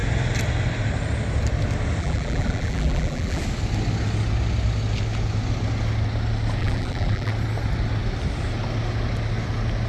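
Steady low hum of a car ferry's machinery running while it lies at the ferry ramp, over an even background rush.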